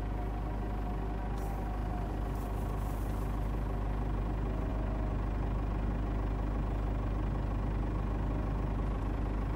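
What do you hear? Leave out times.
Vehicle engine running steadily, heard from inside the cab.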